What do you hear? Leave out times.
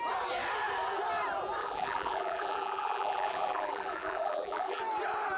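Crowd of spectators yelling and cheering, many voices shouting over one another, the reaction to a fight being finished.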